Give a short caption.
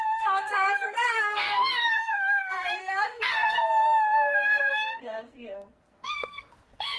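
A dog howling in long calls that glide up and down in pitch.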